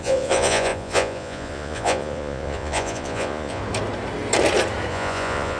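Heavy square timbers knocking and scraping as they are handled and set onto a miter saw's table, in several separate knocks, the loudest near the end, over a low steady background rumble.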